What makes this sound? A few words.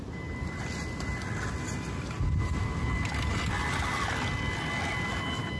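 RC car motor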